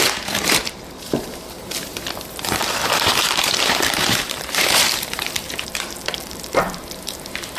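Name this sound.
plastic wrapper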